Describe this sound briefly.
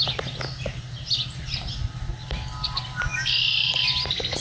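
Small birds chirping and calling, many short high notes scattered throughout.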